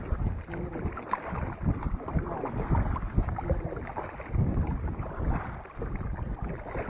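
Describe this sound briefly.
Two-person kayak being paddled on the sea: paddle blades dipping and splashing and water sloshing against the hull, with wind buffeting the microphone.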